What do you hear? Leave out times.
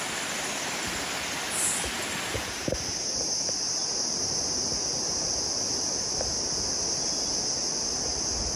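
Cloud-forest ambience.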